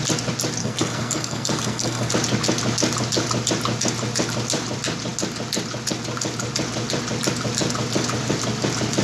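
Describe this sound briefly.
Whirlpool top-load washing machine filling: water pours into the tub with a steady hiss.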